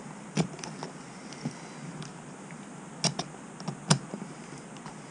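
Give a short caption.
Irregular light clicks and taps of small plastic and metal model parts being handled: the metal steering rod and its plastic ball-end rod ends being adjusted and fitted on a 1/14 scale RC truck's front axle.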